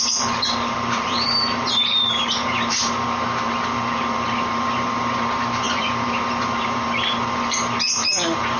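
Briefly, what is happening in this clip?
Canary bathing in its water bowl: short, irregular bursts of high chirps and splashing, over a steady electrical hum.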